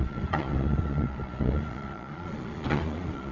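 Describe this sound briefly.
Diesel engines of a JCB telehandler and tractor running steadily while the telehandler's grab bucket tips silage into a Peecon feed mixer wagon, with a few sharp metal knocks.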